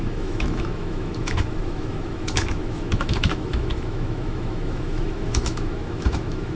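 Computer keyboard keys being typed in short, scattered clusters of clicks, over a steady low hum.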